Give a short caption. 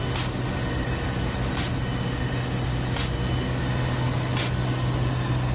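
Wet-glue and sticker labelling machine running on a bottling line: a steady motor hum and conveyor noise.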